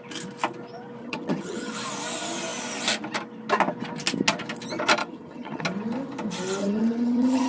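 Corded electric drill driving screws into the wooden frame of a small door, in two short runs of about a second each, about one and a half seconds in and again near the end. Wood knocks and clatters as the frame is handled between the runs.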